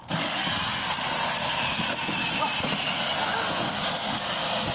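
Battery-powered ride-on toy motorcycle running as the child drives it, a steady, noisy rush that starts abruptly about a third of a second in.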